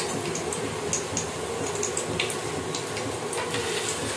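Hot oil left in an aluminium pot after frying onions, crackling faintly with a scattering of small pops over a steady low sizzle.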